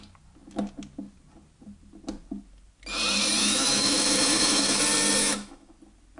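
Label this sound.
cordless drill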